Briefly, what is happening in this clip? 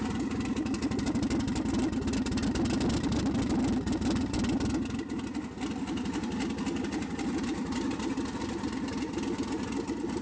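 Twin-turbo Fox-body Mustang engine running steadily with the choppy pulsing of a big, hogged-out cam.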